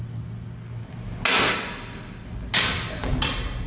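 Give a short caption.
Steel longsword blades clashing in sparring.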